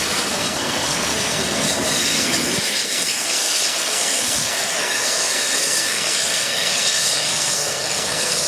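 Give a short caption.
Aero L-39 Albatros jet trainers' turbofan engines running as the jets roll along the runway: steady jet noise with a high turbine whine over it.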